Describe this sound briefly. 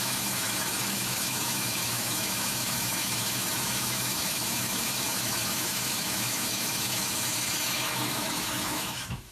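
Water spraying from a pull-down kitchen faucet sprayer into an empty stainless steel brewing kettle pot, filling it.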